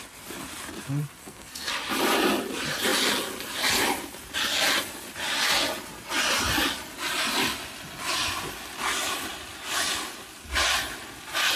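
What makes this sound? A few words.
grain pouring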